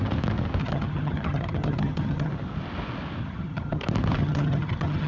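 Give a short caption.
Large fireworks display going off without pause: many overlapping bangs of aerial shells bursting, over a continuous low rumble.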